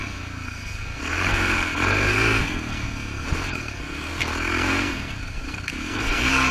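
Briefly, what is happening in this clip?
Suzuki DR-Z400E's single-cylinder four-stroke engine revving up and down over and over as the dirt bike is ridden along a trail.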